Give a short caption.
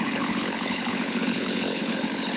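Husqvarna 50 two-stroke chainsaw idling steadily.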